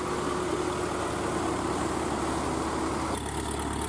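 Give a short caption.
Diesel tractor engines running steadily.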